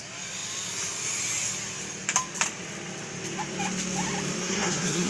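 A steady mechanical hum that grows steadily louder, with two sharp clicks about two seconds in.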